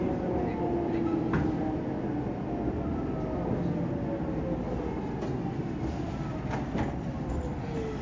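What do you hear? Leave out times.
Kintetsu 6413 series electric train heard from inside the car, its motor whine falling steadily in pitch as it slows into a station, over the running noise of the wheels.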